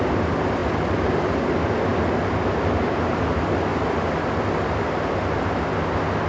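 Boeing 737-500's CFM56-3 turbofan engines at taxi power: a steady, even rushing rumble with a low hum underneath.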